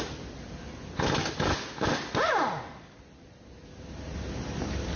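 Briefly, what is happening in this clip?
Pneumatic impact wrench fired in about five short bursts on the lower control arm's ball-joint nut of a Mazda CX-5, the last burst winding down with a falling whine.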